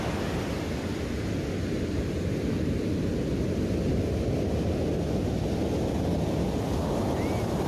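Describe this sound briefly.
Ocean surf.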